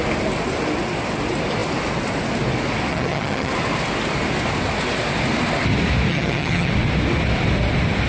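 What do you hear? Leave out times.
Heavy rain pouring steadily in a thunderstorm.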